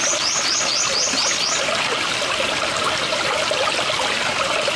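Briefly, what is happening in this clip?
Small stream running and trickling steadily.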